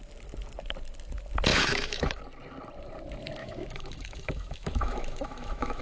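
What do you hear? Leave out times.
Underwater water noise with gurgling, heard from below the surface.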